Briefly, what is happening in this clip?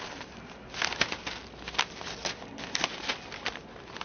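A sheet of paper being handled, unfolded and folded.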